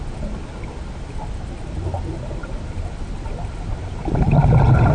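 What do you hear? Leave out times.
Scuba diver's exhaled air bubbling out of the regulator underwater.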